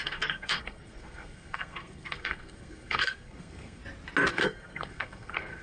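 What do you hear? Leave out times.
Sharp metallic clicks and clatter from a Triumph Bonneville four-speed gearbox worked by hand, as the selector is moved with a screwdriver and the shafts are turned to shift the gears back down to first. The clicks come singly and in quick runs.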